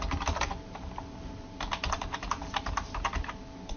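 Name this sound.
computer keyboard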